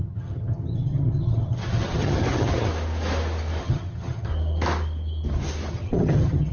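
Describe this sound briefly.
Knocks and clatter as an aftermarket racing bucket seat is handled and set down on a folding table.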